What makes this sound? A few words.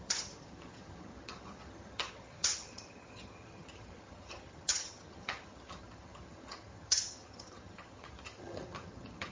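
peg solitaire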